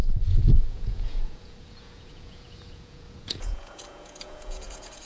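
Hand wrench clicking against the metal bolts of a mower's discharge chute as they are loosened: a few sharp clicks in the first second, then a few faint clicks.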